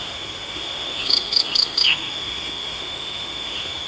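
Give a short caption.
Night chorus of crickets and frogs.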